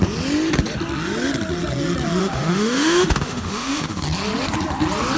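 Ford Sierra drift car with a BMW 3-litre turbocharged engine, revved hard and let fall over and over, about twice a second, as it is held in a slide, with tyres squealing against the asphalt.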